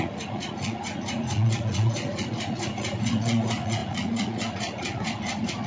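Rapid, even ticking, several ticks a second, over a low steady hum.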